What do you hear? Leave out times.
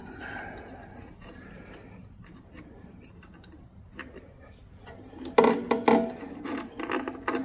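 Small metal parts clicking and clinking as the link plates and nuts are taken off a generator's terminal block and the ring-lug leads are handled.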